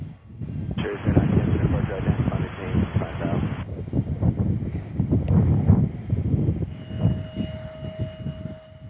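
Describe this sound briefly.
Gulfstream business jet's engines at takeoff power as it lifts off and climbs out. The low noise swells and fades unevenly with wind on the microphone.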